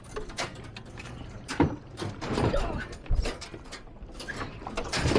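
A ute jolting along a rough, rutted dirt track: its tray and load keep up an irregular rattling and knocking, with a heavy thump about three and a half seconds in.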